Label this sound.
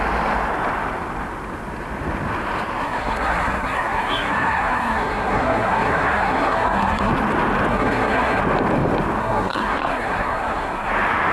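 vehicle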